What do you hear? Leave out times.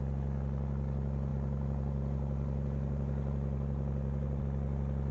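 Shrimp trawler's engine running with a steady low drone.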